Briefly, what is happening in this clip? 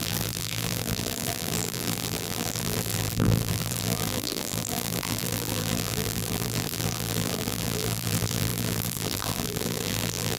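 Minced-meat burger patties shallow-frying in oil in a steel frying pan: a steady sizzle with scattered pops and crackles over a low steady hum.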